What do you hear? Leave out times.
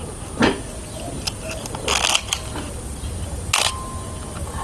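Mechanical clicks from a Canon AV-1 film SLR and its Canon FD 50mm f/1.8 lens being handled as the lens is taken off the mount.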